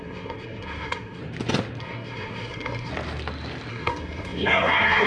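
A rooster crows once, a single long call starting about four and a half seconds in. Before it, faint clicks and scrapes of a small knife cutting the packing tape on a cardboard parcel.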